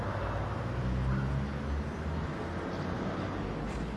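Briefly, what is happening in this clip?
Outdoor street ambience: a steady hum of distant road traffic.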